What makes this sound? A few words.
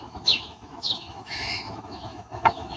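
house sparrow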